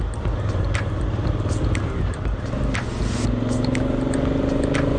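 Motorcycle riding at road speed: wind rush and rumble with the engine's hum underneath, the engine note turning steady and clearer about halfway through, with scattered sharp ticks.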